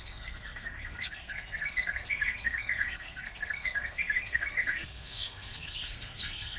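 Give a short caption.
Small songbirds calling.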